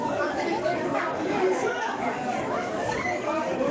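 Crowd of shoppers in a shop, many voices talking over one another in a steady din as people jostle to grab bread.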